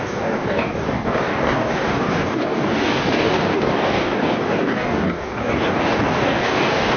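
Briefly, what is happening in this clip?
Strong wind buffeting the microphone, over the rumble of a long freight train's cars rolling past.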